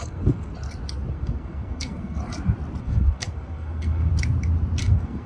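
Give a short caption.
Knife cutting a large raw catfish fillet away from its skin on a wooden cutting board: soft, wet slicing and scraping with scattered small ticks.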